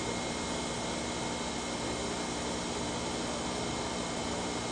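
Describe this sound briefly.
Ross ME-105 high shear emulsifier mixer running dry, its 5 hp top-mounted motor and stainless mixing head giving a steady hum with a thin, steady whine.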